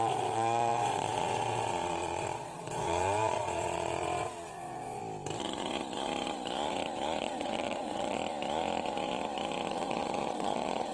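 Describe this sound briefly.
Stihl 070 two-stroke chainsaw ripping lengthwise through a large trembesi (rain tree) log.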